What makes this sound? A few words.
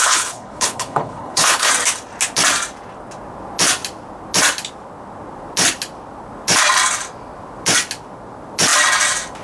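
air pistol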